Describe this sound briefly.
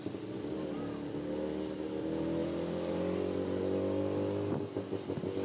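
Tuk-tuk engine running and accelerating in traffic.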